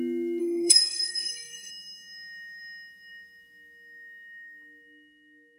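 Two held tones end with a single sharp strike of a bell-like metal instrument about half a second in. It rings on with several clear tones and fades slowly over the next few seconds, its lower tones wobbling in a slow beat.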